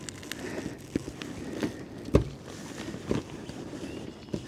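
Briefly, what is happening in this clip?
Handling noise from a plastic suction-cup tie-down being worked by hand on a car roof: a few sharp, separate clicks and knocks.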